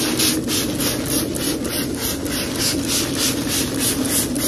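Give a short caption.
Thin plastic grocery bag rustling and crinkling as hands work a wet T-shirt inside it, with a steady rubbing texture.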